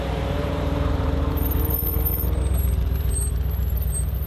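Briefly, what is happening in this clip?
Two V8 cars, a Mercedes-AMG S63 coupe with an Akrapovic exhaust and a Mercedes-AMG G-Class, running side by side.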